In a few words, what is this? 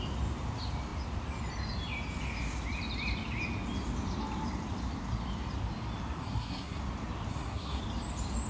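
bird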